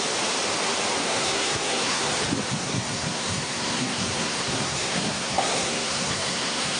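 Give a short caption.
A large batch of pakoda fritters deep-frying in a big kadai of hot oil: a steady, loud sizzle, with some crackle as the slotted spoon stirs and lifts them.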